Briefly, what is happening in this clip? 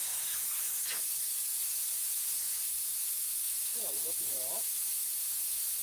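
Air hissing out of a large 12.00-16 truck tire's valve stem as the tire is deflated.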